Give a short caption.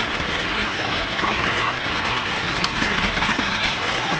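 Steady, dense clatter and rumble of a newspaper plate conveyor carrying heavy cast-lead stereotype page plates along metal tracks to the printing presses.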